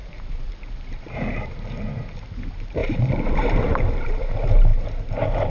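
Muffled underwater water noise picked up by a camera on a speargun as the diver swims, a low rumbling swish that grows louder about halfway through.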